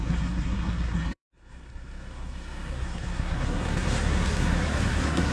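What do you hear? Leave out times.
Caterpillar backhoe loader's diesel engine running steadily as the machine travels.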